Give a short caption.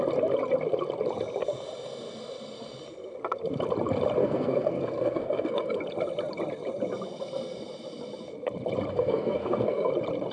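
A scuba diver breathing through a regulator underwater.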